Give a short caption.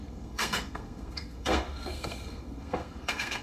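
Sharp plastic clicks and knocks from handling a microwave's black plastic control-panel housing, about seven in all.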